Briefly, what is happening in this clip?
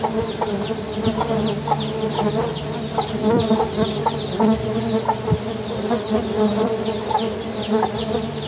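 Tetragonula biroi stingless bees buzzing steadily around their wooden hive box.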